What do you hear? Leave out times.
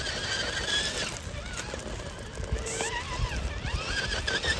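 Traxxas TRX-4 scale RC crawler working over rocks and gravel: irregular crunching and clattering from the tyres and chassis.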